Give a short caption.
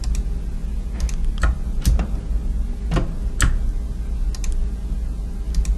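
Computer mouse clicking about a dozen times at irregular intervals, selecting edges in CAD software, over a low steady hum.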